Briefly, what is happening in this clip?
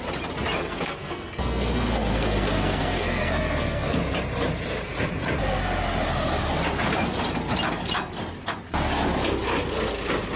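John Deere tractor's diesel engine running as it tows a loaded trolley, its note falling off in places as the tractor slows. The sound changes abruptly several times where short shots are cut together.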